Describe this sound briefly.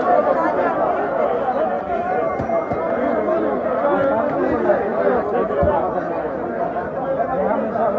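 Many people talking at once in a large chamber, a steady hubbub of overlapping voices.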